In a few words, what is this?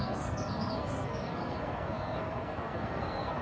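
bird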